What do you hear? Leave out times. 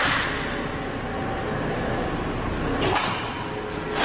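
Steel sheet being pushed and slid across a CIDAN folding machine's table: a string of irregular thumps and metal scrapes over a steady low hum.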